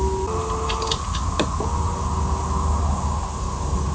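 Electric seat-adjustment motors of a Mercedes-AMG GT 4-door coupe's power seat running faintly with a steady whine. The pitch shifts as a different adjustment is selected, and the motors stop for about half a second a little after a second in, then run again. Light clicks of the door-mounted seat switches come in between.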